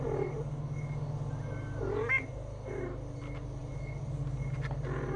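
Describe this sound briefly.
Kittens giving a few short meows.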